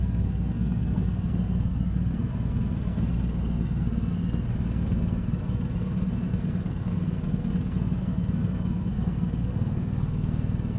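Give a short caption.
Small outboard motor on a skiff running steadily under way. Its low engine note shifts slightly a couple of times.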